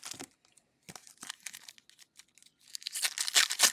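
Foil wrappers of 2014 Bowman Draft card packs crinkling and tearing as the packs are ripped open by hand. Quieter scattered crackles in the middle give way to a loud burst of crinkling about three seconds in.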